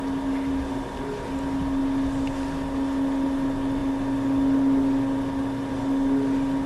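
A steady low hum: one held tone with fainter higher tones above it, swelling a little in level past the middle.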